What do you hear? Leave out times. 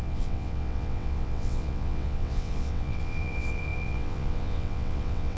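Car engine and road noise heard from inside the cabin while driving, a steady low rumble with a constant engine hum.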